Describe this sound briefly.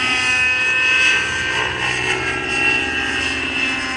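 Radio-controlled Hughes 500 scale helicopter's engine and rotors whining steadily in flight, the pitch swooping up and down again and again as the model passes back and forth.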